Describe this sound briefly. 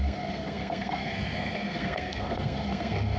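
Underwater ambience at the sea bottom: a steady hiss and rush of water, broken by a handful of sharp clicks and cracks.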